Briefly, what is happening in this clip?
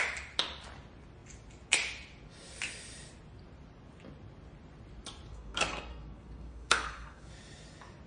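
Snow crab leg shells cracking and snapping as they are broken apart by hand: irregular sharp cracks.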